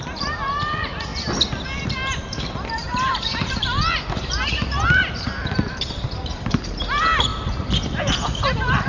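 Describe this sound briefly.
Footballers' voices shouting and calling across an outdoor pitch during play, with a few dull thuds of the ball being kicked.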